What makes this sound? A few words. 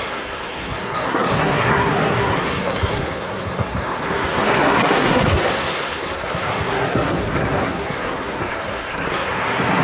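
ocean waves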